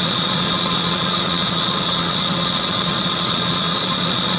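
Steady, unchanging hiss with a faint low hum underneath.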